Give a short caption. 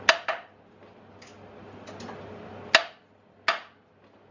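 Sharp metal knocks and clanks as a steel billet is seated in machine vises on a milling-machine table and the vise is worked with its handle.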